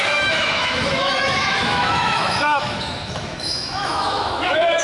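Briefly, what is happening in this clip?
Basketball dribbled and bounced on a hardwood gym floor during a game, with shouting voices of players and spectators echoing in a large hall.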